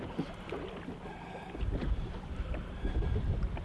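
Wind rumbling on the microphone in an open boat, growing stronger about halfway through, with a few faint knocks.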